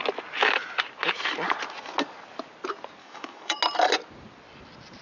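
A small metal kettle being handled by hand: scattered light knocks and clicks, a sharp click about two seconds in, then a brief ringing metallic clink near four seconds as the lid is set on.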